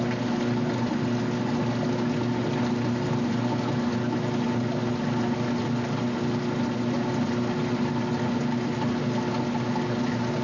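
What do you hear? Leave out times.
Magic Chef 20-pound washer in its wash spin and drain: the drain pump and spinning tub give a steady hum over the rush of water being pumped out. The wash water is draining from the tub.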